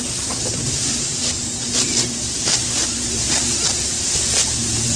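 Sickle cutting through dry, ripe rice stalks in a series of short, crisp strokes, roughly one every half second to second, with the rustle of stalks being gripped and gathered. A low steady hum runs underneath.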